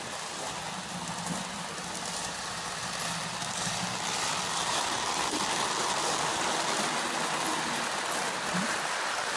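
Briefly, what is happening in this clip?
Marx 333 toy electric steam locomotive running on track while pulling a string of freight cars.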